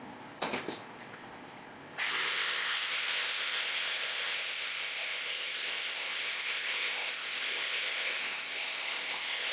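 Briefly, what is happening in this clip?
Angle grinder grinding the face of a metal muffler flange clamped in a bench vise.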